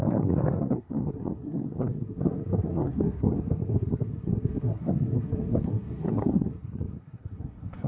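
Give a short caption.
Wind buffeting the microphone, a loud, uneven low rumble that comes in gusts.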